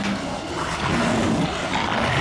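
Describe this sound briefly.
Walkers (zombies) snarling and growling in rough bursts.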